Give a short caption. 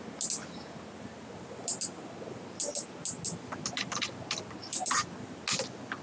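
Scattered sharp clicks of a computer mouse and keyboard, about fifteen at irregular intervals, some in quick pairs.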